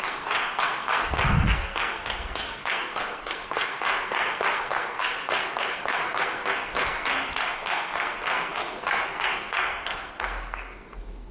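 Audience applauding, faint and steady, dying away near the end.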